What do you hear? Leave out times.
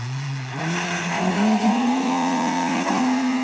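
Rally car engine revving hard through the gears on a gravel stage. The revs climb and fall back again and again with gear changes and lifts off the throttle, and the car grows louder as it comes closer.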